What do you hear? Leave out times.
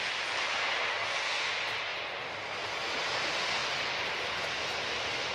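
Rebar end-threading machine's spinning die head cutting a thread onto a steel rebar end, with coolant spraying off the head.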